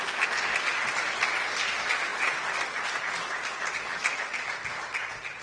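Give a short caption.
Lecture-hall audience applauding steadily.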